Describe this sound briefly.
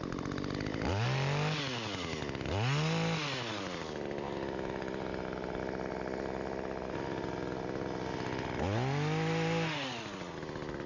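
Two-stroke chainsaw running at full throttle with a steady high pitch.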